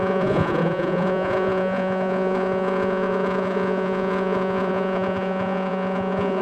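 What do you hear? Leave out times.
Toyota Previa minivan's engine held at high, steady revs in a burnout, with the driven tyres spinning on the pavement.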